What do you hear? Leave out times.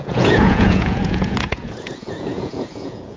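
Kyosho Foxx VE radio-controlled truck running hard on loose gravel: its brushless electric motor whines, rising and falling in pitch with the throttle, over the crunch and spray of stones under the tyres. It swells several times as the truck passes close and fades as it drives away.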